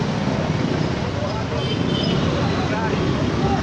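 Steady road traffic noise in a busy street, with indistinct voices of people nearby in the background.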